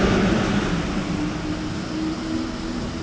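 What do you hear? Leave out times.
Renfe Class 448 electric multiple unit running past along the platform.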